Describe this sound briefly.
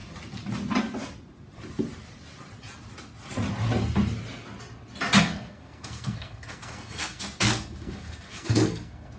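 Cardboard packaging and grill parts being handled and unpacked: irregular rustles, scrapes and bumps.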